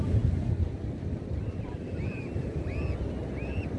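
Ocean surf breaking on a sandy beach, with wind buffeting the microphone as a steady low rumble. A few faint, short high-pitched calls sound in the background in the second half.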